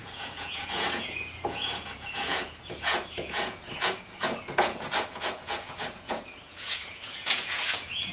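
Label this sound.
scorp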